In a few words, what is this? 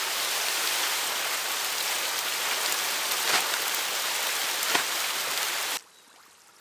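water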